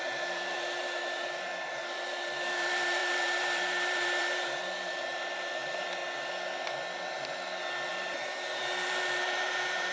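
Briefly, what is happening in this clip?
Hot-air blower running steadily with a constant whine, shrinking black PVC heat-shrink wrap onto a battery pack.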